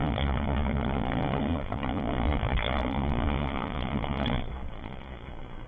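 Electric RC crawler's motor and gears whining, the pitch rising and falling as the throttle is worked while it pushes through deep snow, with a few sharp clicks; the whine stops about two-thirds of the way in.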